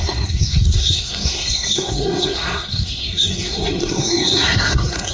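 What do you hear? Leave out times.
Small birds chirping over and over, with a few low thuds.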